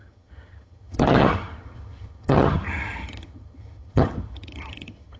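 Three sharp hand strikes on a half-inch breaker bar and spline socket, each a sudden knock with a short ring after it, the first the loudest. The blows are jarring loose a tight delivery valve holder on a P7100 diesel injection pump, torqued to 84 foot-pounds.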